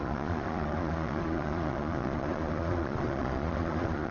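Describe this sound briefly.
Inside a Montreal Metro AZUR train, a rubber-tyred metro train, running at speed through a tunnel: a loud, steady rumble with a low hum held under it.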